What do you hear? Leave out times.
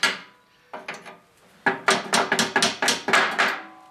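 Hammer striking a steel punch held against the hinge pin of a cast iron wood stove door, driving the pin up and out.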